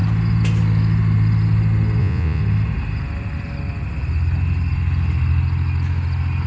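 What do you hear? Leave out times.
Tractor engine working under load as it pulls a Papec one-row corn chopper through standing corn, running steadily.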